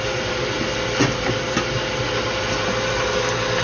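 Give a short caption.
CH CM0203B automatic chamfering machine running steadily: a constant machine hum and grinding from the wheel chamfering the ends of metal bars.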